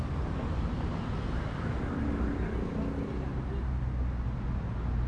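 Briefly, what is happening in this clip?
Steady road traffic noise from cars and vans passing on a busy city avenue, a continuous rumble without pauses.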